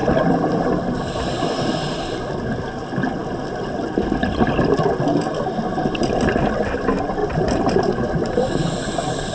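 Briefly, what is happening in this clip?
Scuba diver breathing through a regulator underwater: a steady low rumble.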